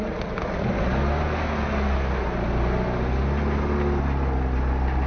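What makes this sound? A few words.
car engine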